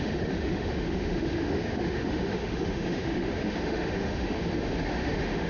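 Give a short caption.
Freight cars of a long freight train rolling past close by, a steady running noise of steel wheels on the rails.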